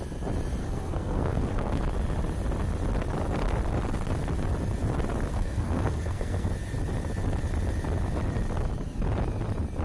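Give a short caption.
Heavy wind rumble on the microphone of a moving motorbike, with the bike's engine faintly underneath.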